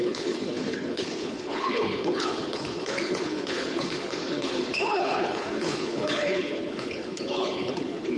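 Sports-hall sound during a badminton match: a steady murmur of spectator voices, with many short sharp taps and clicks scattered throughout and a few brief gliding squeaks, around two and five seconds in.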